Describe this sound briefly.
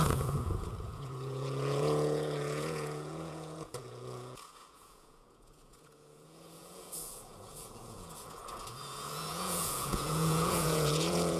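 Mitsubishi Lancer Evolution rally car's turbocharged four-cylinder engine revving hard and climbing through the gears on several passes, each pass swelling and fading, with a sudden drop in pitch at each gear change. A rush of tyre and snow noise comes with each pass.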